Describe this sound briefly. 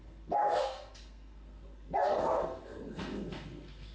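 A dog barking.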